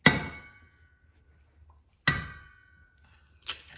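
An egg knocked twice against the rim of a stainless steel mixing bowl to crack it, each knock setting the bowl ringing for about a second. A lighter, shorter knock comes near the end.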